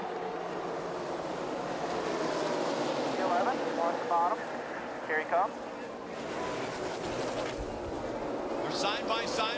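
A tight pack of NASCAR Sprint Cup stock cars racing flat out in the draft. Their many V8 engines blend into one dense, steady drone, with brief snatches of voice in the middle.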